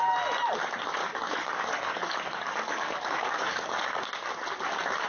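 Theatre audience applauding: dense, steady clapping from many hands.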